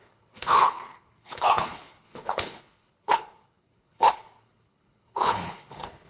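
A man struggling while being attacked, letting out short choked gasps and grunts, about one a second, around seven in all.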